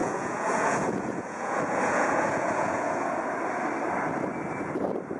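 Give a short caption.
Boeing 737 airliner flying low overhead on landing approach, its jet engines swelling to a peak as it passes and easing as it moves away. A high engine whine falls in pitch as it goes by.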